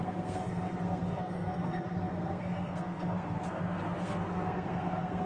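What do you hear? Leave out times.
Tatra T3SU tram running along the rails.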